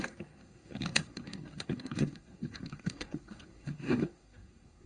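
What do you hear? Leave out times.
Small plastic Lego pieces clicking and scraping as they are handled and pressed together on a tabletop, a run of irregular light clicks.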